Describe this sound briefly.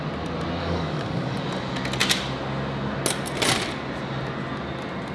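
Hard plastic clicks and clacks from an NP-type camera battery being handled and fitted to the ring light's battery mount.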